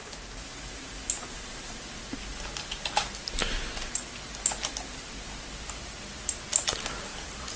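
A few scattered, faint clicks of a computer keyboard and mouse, some in quick little groups, over a low steady hum.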